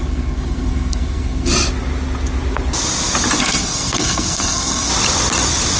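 A metal spoon clinking a few times against food containers, as sharp light clicks over a faint steady hiss.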